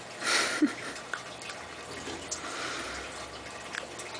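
A rat terrier licking and chewing a treat off the carpet: soft wet smacking and lapping, with a few scattered sharp clicks.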